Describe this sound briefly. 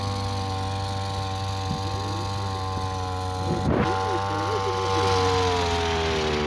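Husqvarna 325S25 motorised backpack sprayer's small two-stroke engine running steadily at high speed as it pumps the spray.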